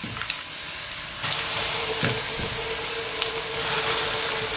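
Hot oil sizzling in a frying pan as corn-flour-coated chicken pieces are laid into it to fry. The sizzle grows louder about one and a half seconds in.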